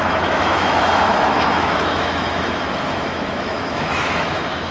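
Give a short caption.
Freight train of autorack cars rolling past.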